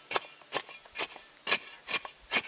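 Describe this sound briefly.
Steel shovel blade scooping and scraping dry, gritty dirt and tossing it back over a campfire pit to smother and bury it.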